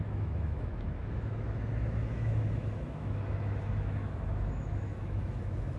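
Steady low rumble of road traffic.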